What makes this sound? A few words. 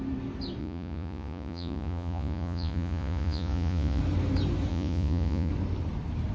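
traffic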